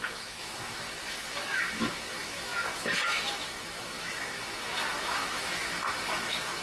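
A metal serving spoon clatters and scrapes against a cooking pan about three seconds in, the loudest sound, among scattered light clinks of eating from steel plates.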